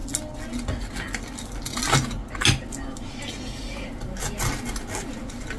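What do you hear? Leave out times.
Metal fork cutting into a baked pie's pastry crust on a ceramic plate: faint crackling of the crust with a few sharp clinks of fork on plate.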